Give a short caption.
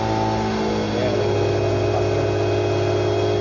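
Milking machine motor and pump running steadily, a noisy, even mechanical hum.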